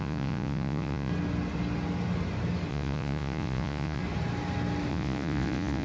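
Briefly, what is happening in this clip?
Steady mechanical hum of a plastic-extrusion cooling water tank running, its circulation pump going and water pouring into the tank.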